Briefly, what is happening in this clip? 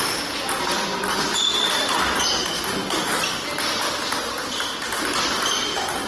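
Table tennis multi-ball drill: the clicks of balls being fed, struck by rackets and bouncing on the table come in quick succession, some with a short high ping.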